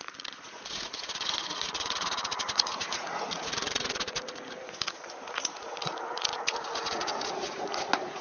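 Hands working on a motorcycle exhaust: scraping with many sharp clicks and rattles, getting louder about a second in.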